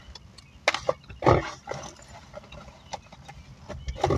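Handling noise in a car: objects being rummaged through and moved, with scattered clicks and rustles and two louder bumps, one about one and a half seconds in and one near the end.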